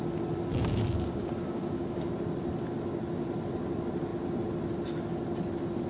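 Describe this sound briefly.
Cabin noise inside a Boeing 737-300 taxiing: the steady drone of its CFM56-3 turbofan engines with a constant hum.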